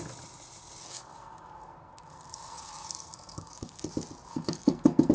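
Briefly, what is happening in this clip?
Dry sand shaken through a stack of metal test sieves: bursts of hissing as the grains run over the mesh, and metal clinks as the sieves are lifted, set down and restacked.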